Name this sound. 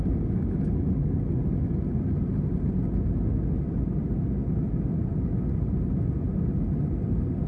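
jet airliner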